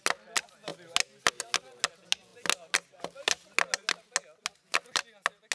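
Rapid, irregular sharp clicks or knocks, about four or five a second, with faint voices beneath.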